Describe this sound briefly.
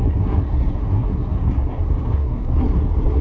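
BMW E36 320i's 2.0-litre straight-six heard from inside the cabin, running under load with the revs rising and falling as the car slides on ice.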